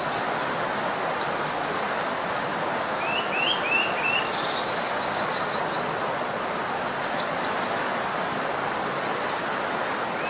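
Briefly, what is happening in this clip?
Eurasian nuthatch calling.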